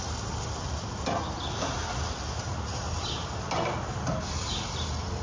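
Metal tongs clicking and scraping against a kamado grill grate as sausages are turned, three short clicks over a steady low hum.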